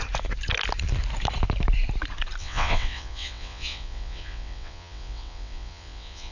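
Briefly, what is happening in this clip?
A husky splashing and stepping about in a shallow paddling pool: water sloshing, with sharp knocks and splashes against the camera's waterproof housing, in two bouts.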